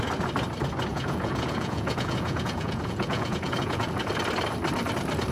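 Lift-hill chain of the Apocalypse wooden roller coaster, clattering rapidly and steadily as it hauls the train up the lift hill.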